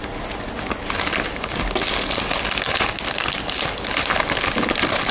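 A thin clear plastic bag crinkling as a hand handles it, giving a run of quick crackles that grows busier after about a second.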